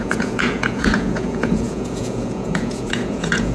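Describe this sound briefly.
Small plastic earbuds and their charging case being handled.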